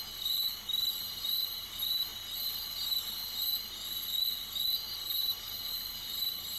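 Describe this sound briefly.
Crickets and other night insects chirping steadily in pulsing trills.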